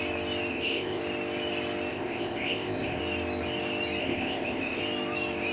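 Crickets chirping steadily in the background over a faint, steady low hum.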